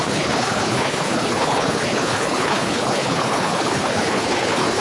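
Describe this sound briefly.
Steady rush of a waterfall cascading over rock.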